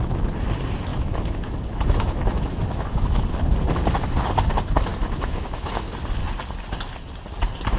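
Mountain bike descending a rough dirt trail at speed: a steady low rumble of wind and tyre noise, with scattered rattles and knocks from the bike over bumps.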